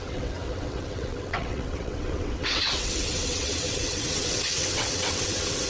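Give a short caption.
Aluminium pressure cooker letting off its remaining steam.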